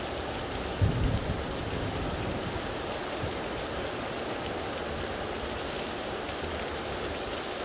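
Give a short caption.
Heavy rain pouring steadily in a thunderstorm, an even hiss.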